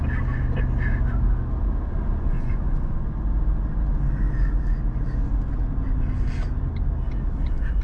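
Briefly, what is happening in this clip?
Steady low engine and road rumble heard from inside a moving vehicle's cabin, with faint snatches of emergency-service radio voices now and then.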